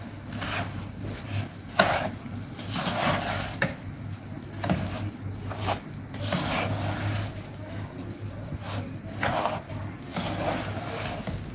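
Spatula scraping and stirring a dry, crumbly mix of semolina, milk powder, sugar and oil in a nonstick pan, in irregular strokes with a sharp knock about two seconds in. The mix is being roasted over a low flame on its way to golden brown.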